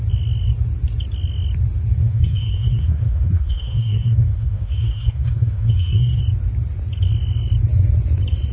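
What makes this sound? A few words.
insect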